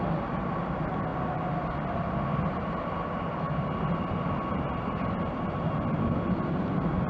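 DB Class 442 Talent 2 electric multiple unit running slowly into the platform, braking toward a stop: a steady low rumble and rolling noise with a faint, steady high whine.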